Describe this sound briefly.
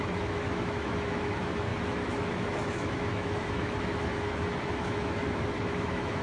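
Steady running noise inside a BART Oakland Airport Connector car, a cable-hauled Doppelmayr people mover, as it travels along its elevated guideway. An even rumble and hiss carries a steady hum, with a few faint ticks.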